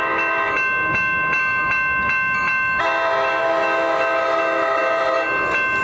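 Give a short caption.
A railroad crossing bell rings steadily while a Sounder commuter train sounds its horn chord in several long blasts as it nears the crossing. The last blast, the loudest, comes as the double-deck passenger cars roll past.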